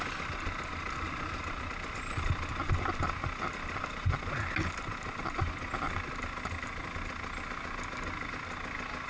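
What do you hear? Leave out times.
Dirt bike engine running at low revs on a slow woods trail ride.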